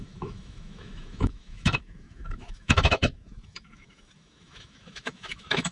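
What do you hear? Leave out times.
Irregular metallic clinks and knocks of steel differential parts being handled on a workbench.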